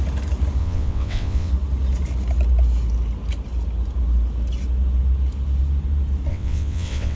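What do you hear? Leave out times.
Steady low rumble of a car idling, heard inside the cabin, with a few faint clicks over it.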